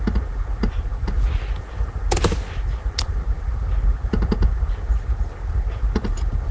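Scattered clicks from computer input as a diagram is drawn, sometimes singly and sometimes a few in quick succession, over a steady low hum.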